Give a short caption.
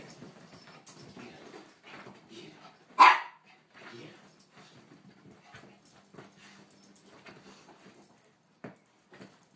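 Dogs playing and wrestling on a couch: scuffling on the cushions.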